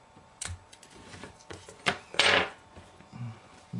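Small parts and tools being handled on a work surface during a phone screen repair: a few sharp clicks and taps, then a brief scraping rustle about two and a half seconds in, the loudest sound, and soft knocks near the end.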